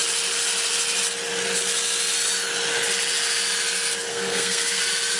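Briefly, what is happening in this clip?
A drill-driven 2-inch sanding disc rubbing and scratching against the inside of a mimosa bowl turning on the lathe, the drill's whine gliding up and down in pitch. Underneath, a dust collector runs with a steady hum, having just come up to speed.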